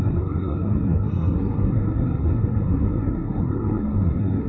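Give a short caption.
Jet airliner cabin noise in flight shortly after take-off: the engines running and air rushing past the fuselage, a steady low rumble with a faint high whine above it.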